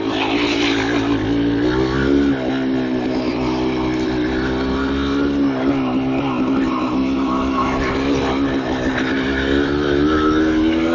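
Yamaha DT200R's two-stroke single-cylinder engine running under way at a fairly steady pitch, with small throttle changes now and then.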